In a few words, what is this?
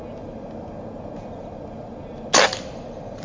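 air rifle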